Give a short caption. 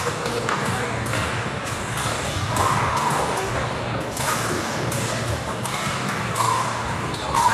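Pickleball paddles hitting a plastic ball: irregular sharp pops, several in a row at times, ringing in a large sports hall.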